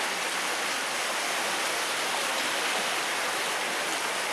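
Floodwater rushing and splashing steadily as a pickup truck's wheels plough through it.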